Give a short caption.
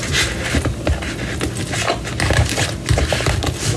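Fork mashing avocado in a plastic food container: irregular clicks and taps of the metal fork against the plastic.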